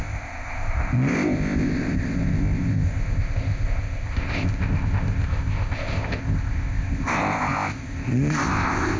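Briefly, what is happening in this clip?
Dodge Charger Daytona's 5.7-litre HEMI V8 revved repeatedly at a standstill through its dual exhaust: about five sharp blips, one held a little longer.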